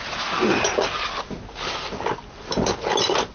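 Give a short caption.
Irregular knocks, clinks and scrapes of tools and wood being handled.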